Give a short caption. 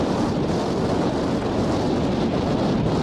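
Wind buffeting the microphone.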